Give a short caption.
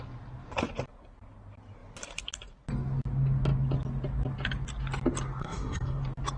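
Hand tools and metal parts handled during fuel-filter work on a Toyota 1KZ-TE diesel: repeated short clicks, clinks and scrapes.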